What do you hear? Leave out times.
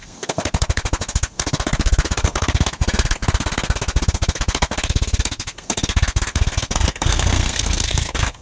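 A mallet hammering quickly and repeatedly on an aluminum sheet panel laid over a sandbag, stretching the metal.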